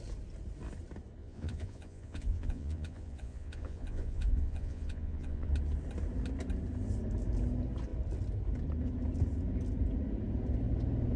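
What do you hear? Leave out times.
Jeep Rubicon driving, heard from inside the cab.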